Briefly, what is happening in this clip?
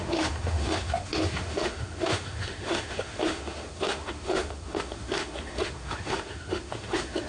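Close-up crunching and chewing of raw vegetables, a small raw purple eggplant among them, dipped in sambal.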